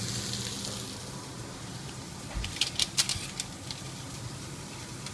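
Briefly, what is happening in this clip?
Chicken strips sizzling as they fry in a pan.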